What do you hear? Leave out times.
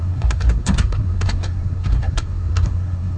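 Computer keyboard being typed on: a run of separate key clicks with short pauses, over a steady low hum.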